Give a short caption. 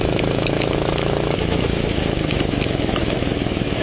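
Go-kart engine running flat out around a wet track, its pitch repeatedly climbing and dropping as the throttle is opened and lifted through the corners, over a steady hiss of wind and water spray.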